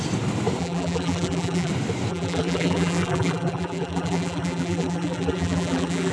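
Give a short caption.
Indonesian diesel-hauled passenger train.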